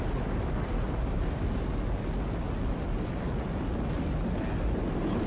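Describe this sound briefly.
Space Shuttle launch.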